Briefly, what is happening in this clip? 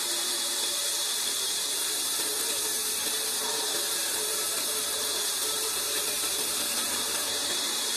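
Large sawmill band saw running steadily without cutting, a constant machine whine and hiss, with a couple of faint knocks.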